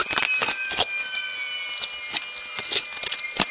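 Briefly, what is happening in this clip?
Sharp, irregular metallic clinks and knocks as a cast iron straight-edge casting is handled and turned over on a steel planer table, with loose metal chips tinkling onto the table and a faint ringing.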